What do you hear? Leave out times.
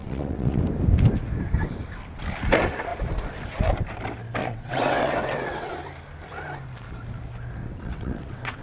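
Onboard sound of a radio-controlled 4x4 truck driving over a dirt track: heavy wind and rumble on the microphone.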